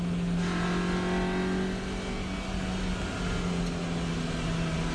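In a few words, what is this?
car engine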